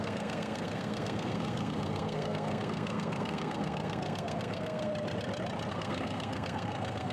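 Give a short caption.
Engines of vintage farm tractors running steadily at low speed as they roll past in a line.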